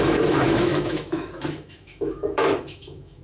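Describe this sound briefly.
Electric sewing machine with an external motor stitching fabric in stop-start runs.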